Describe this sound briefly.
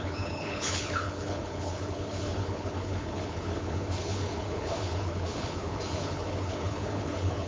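Automatic CNC machine for aluminium mosquito-net frame profiles working: a steady machine hum.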